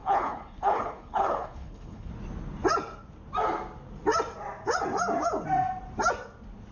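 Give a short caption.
Dog barking repeatedly: short, sharp barks in loose runs of two or three, with brief pauses between runs.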